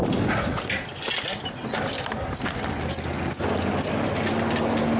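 Metal carabiners and harness buckles clicking and clinking in quick, irregular taps as a zip-line harness is clipped on. A faint low steady hum comes in about halfway through.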